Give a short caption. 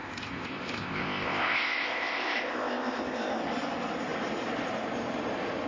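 Airbus A320's twin jet engines at takeoff thrust as the airliner rolls, lifts off and climbs away: a loud, steady sound.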